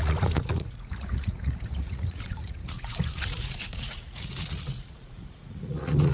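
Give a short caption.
Kayak under way on the water: a steady low rumble.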